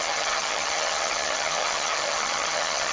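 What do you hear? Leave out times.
Hair dryer running steadily on high, blowing warm air to thaw a frozen RV water hose splitter and water filter.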